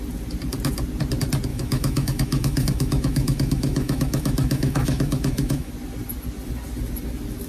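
Loose glitter being shaken from its container onto wet glue: a faint, fast, even run of small rattling clicks, about six a second, that stops after about five seconds.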